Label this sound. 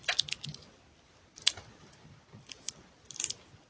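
glow stick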